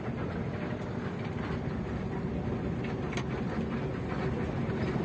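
Mercedes-Benz OH 1521 coach's rear-mounted diesel engine running steadily as the bus drives, heard from inside the passenger cabin as an even, low rumble.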